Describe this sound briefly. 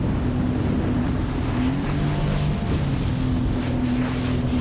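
Sea-Doo GTI 130 jet ski's four-stroke Rotax engine running steadily at speed across open water, its note shifting in pitch a couple of times as the throttle changes, with wind on the microphone and water spray along the hull.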